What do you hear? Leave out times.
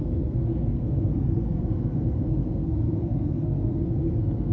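Steady cabin drone inside a Boeing 737-800 in flight: the CFM56-7B engines and airflow, heard from a window seat as a loud, even low rumble with a fainter hiss above it.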